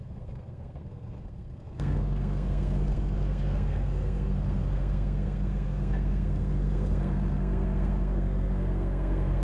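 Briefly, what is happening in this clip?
Socata TB10 Tobago's four-cylinder Lycoming O-360 engine and propeller running at low power while the plane rolls out and taxis after landing, heard from inside the cockpit.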